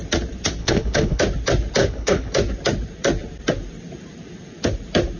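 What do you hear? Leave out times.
Hammering on a split-bamboo floor, driving nails through the slats into the bamboo frame.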